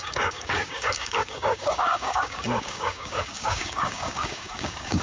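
Tracking dog panting, with irregular crunches and rustles of feet moving through dry pine straw.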